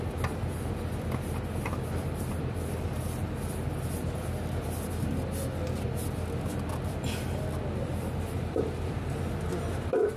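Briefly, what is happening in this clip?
New oil filter being spun onto a Toyota Fortuner engine by a gloved hand: faint scraping and clicking over a steady low hum.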